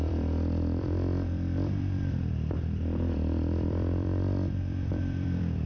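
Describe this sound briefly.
Benelli RNX 125 motorcycle engine through a replica Akrapovic exhaust.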